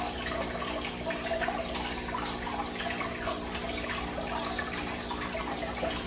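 Oil sizzling and crackling steadily in a frying pan, over a steady low hum.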